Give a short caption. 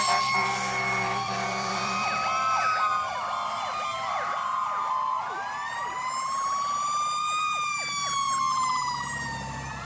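Sirens of several fire engines and other emergency vehicles sounding together, overlapping slow rising-and-falling wails.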